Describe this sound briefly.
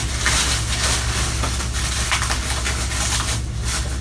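Packing paper being torn and crumpled off a wrapped item, in irregular rustling bursts, over a steady low hum.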